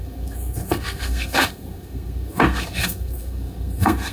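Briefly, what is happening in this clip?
Kitchen knife slicing raw chicken breast on a plastic cutting board: soft scraping cuts.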